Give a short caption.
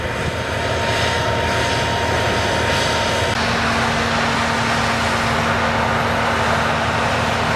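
New Holland combine harvester running while cutting wheat: a steady engine and machinery drone with a held whine.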